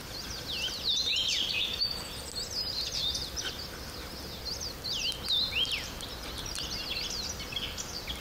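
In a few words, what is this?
songbird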